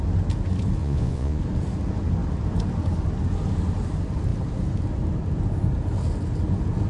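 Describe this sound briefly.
Car engine and tyre noise heard from inside the cabin while driving slowly on a narrow paved road.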